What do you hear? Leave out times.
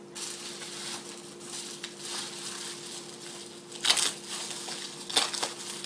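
Plastic packing wrap rustling and crinkling in irregular bursts as it is pulled off an item by hand.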